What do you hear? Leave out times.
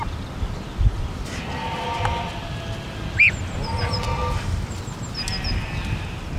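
Gosling and poultry calling: a series of short, high, arched peeps.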